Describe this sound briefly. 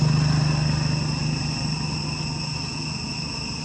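Steady, high-pitched insect chorus made of several constant tones.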